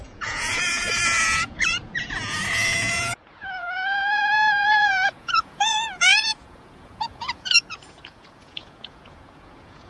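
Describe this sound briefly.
Pet otter squealing and whining.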